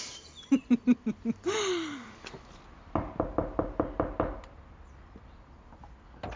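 Knuckles rapping quickly on the glass pane of a front door, a rapid run of about nine knocks lasting just over a second, about halfway through.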